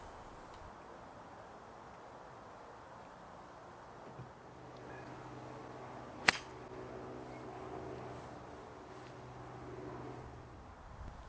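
A single sharp click of a golf club striking the ball, a little past halfway through, over a faint, low, steady hum in the background.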